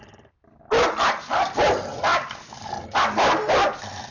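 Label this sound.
dog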